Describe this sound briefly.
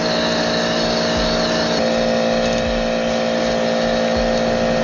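Steady machine hum with a hiss of air, cutting in abruptly: the compressed-air supply running while a powder coating gun sprays.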